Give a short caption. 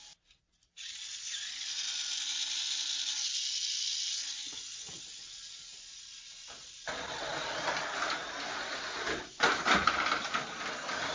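Tamiya Mini 4WD K4 Gambo running on a plastic slot-less track: a high-pitched electric motor whirr with rattling and sharp clacks as the car's rollers and chassis hit the track walls and lane changes.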